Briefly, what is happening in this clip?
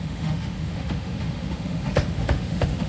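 Stroudley A1X Terrier steam tank engine and its short goods train rolling slowly past.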